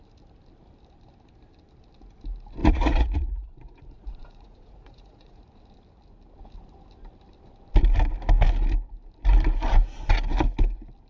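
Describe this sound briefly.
Water surging and bumping around a GoPro in its underwater housing on a baited remote underwater video rig.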